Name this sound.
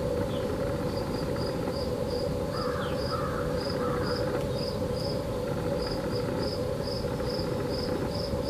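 cricket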